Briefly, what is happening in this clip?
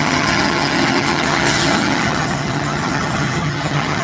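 V/Line Sprinter diesel railcar set passing close by.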